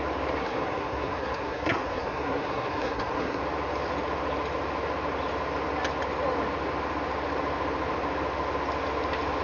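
Jeep driving on an off-road dirt trail: steady engine and drivetrain running noise with a few sharp knocks. The noise cuts off suddenly near the end.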